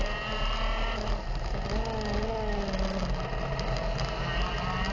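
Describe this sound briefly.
Racing kart engine at full race pace, heard from a camera mounted on the kart.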